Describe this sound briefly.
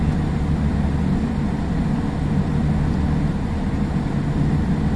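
Steady low rumble of a Boeing 787-8's cabin on the ground after landing.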